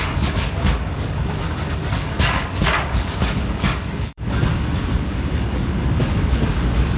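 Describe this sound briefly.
Twin ALCo diesel locomotives passing close by with a heavy low engine drone. A long rake of covered freight wagons follows, rolling past with repeated clicking of wheels over rail joints.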